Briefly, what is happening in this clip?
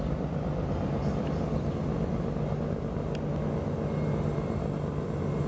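Engines of the M.V. Eagle-8, a large multi-deck river passenger launch, running steadily as the vessel passes under way.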